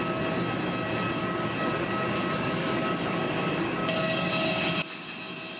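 Loud steady rumbling vehicle noise with a faint steady hum tone on top. It drops suddenly to a quieter steady hum about five seconds in.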